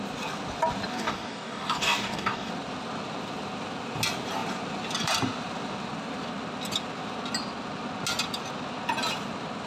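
Light metallic clinks and taps, about a dozen at irregular intervals, over a steady background noise.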